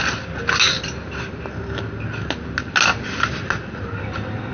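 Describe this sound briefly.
Handling sounds from plastic strapping and a woven strap fan with a wooden handle: a few short, sharp clicks and crinkles.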